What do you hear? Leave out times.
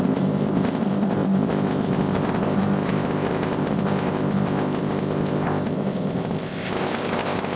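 Blade 350 QX2 quadcopter's electric motors and propellers buzzing loudly, heard from a camera mounted on the drone in flight. The pitch rises and falls constantly as the motors speed up and slow down.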